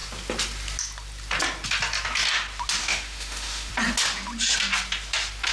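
Irregular clinking and clattering of dishes and cutlery, with a brief low voice in the middle.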